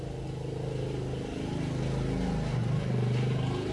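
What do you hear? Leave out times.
A motor vehicle's engine running close by.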